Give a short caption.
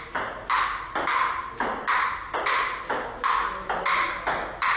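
Table tennis rally.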